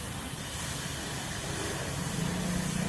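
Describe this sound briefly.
Steady hiss of a fire hose's water hitting a burning car and turning to steam.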